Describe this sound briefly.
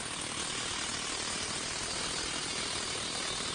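Cordless power tool on a long extension driving down the fuel tank strap bolt: a short burst.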